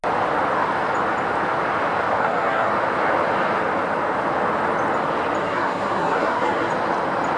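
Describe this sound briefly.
A steady, distant rumble of engine noise, with a few faint, short, high bird chirps over it.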